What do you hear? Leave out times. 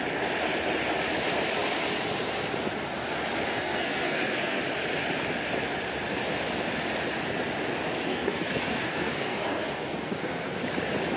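Small waves washing onto a shingle shore.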